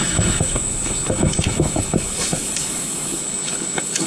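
Steady high-pitched insect trill, with about ten light, irregular pattering taps in the first half.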